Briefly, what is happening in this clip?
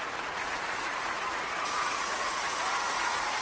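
Small waterfall spilling over stacked rock ledges onto stone: a steady rush of falling water.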